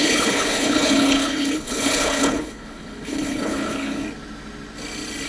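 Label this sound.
wood lathe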